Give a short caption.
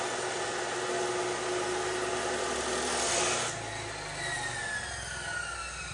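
Laxton LX249 14-inch abrasive cut-off saw grinding through a steel pipe with a steady hiss and whine.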